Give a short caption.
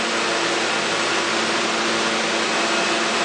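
Steady whirring hum of R160A subway trains, one creeping in to the platform and one standing at the other track, with several steady whining tones that hold without rising or falling.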